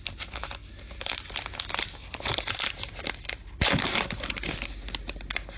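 Plastic wrapper of a baseball card pack crinkling and tearing as it is pulled open by hand, in a dense run of crackles, with a single sharp snap about four seconds in.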